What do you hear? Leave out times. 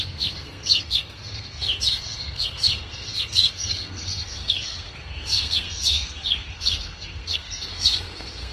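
Cockatiels chirping in an aviary: a dense, uneven run of short high chirps, with a low steady hum underneath.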